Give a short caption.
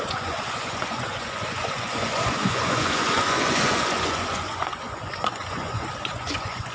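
Sea water washing and surging against a rocky shoreline, a steady rushing wash, with a few light clicks scattered through it.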